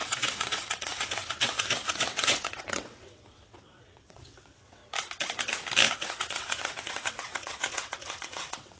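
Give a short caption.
Hand trigger spray bottle squeezed over and over, spraying Spray Nine cleaner-degreaser to saturate the dirty blower wheel of a ductless mini-split indoor unit.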